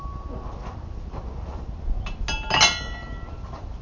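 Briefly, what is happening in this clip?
Steel blacksmithing tools clinking against each other several times, some clinks leaving a short ring.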